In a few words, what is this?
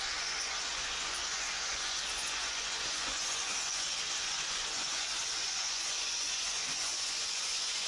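frying food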